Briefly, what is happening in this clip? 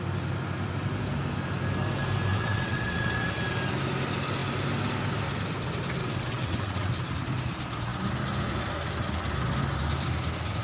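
Heavy Mitsubishi Fuso truck's diesel engine running heavily loaded on a steep climb, its drone rising and falling.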